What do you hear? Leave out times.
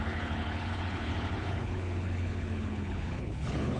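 Swapped 5.3 L Gen V L83 V8 in a Mazda RX2, heard in the cabin: it idles with a steady low rumble.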